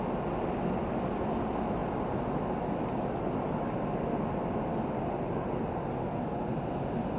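Engines of the ferry Polonia running as she arrives in port, a loud, steady low rumble.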